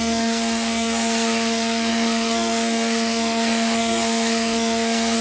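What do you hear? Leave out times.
Pressure washer running steadily: a constant motor-and-pump hum with the hiss of the high-pressure water jet blasting black algae off a concrete floor.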